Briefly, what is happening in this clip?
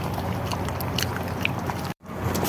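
Puppies suckling at their mother's teats: faint wet smacks and small clicks over a steady low background hum.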